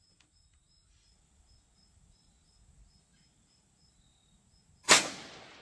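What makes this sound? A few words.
rifle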